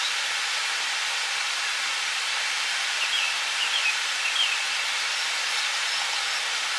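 Steady outdoor hiss with a small bird chirping in short calls, a handful about three to five seconds in and a couple more near the end.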